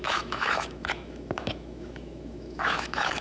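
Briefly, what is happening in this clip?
Thick shampoo-and-salt slime being stirred and folded with a plastic knife in a plastic bowl, giving irregular sticky squelches in short bursts.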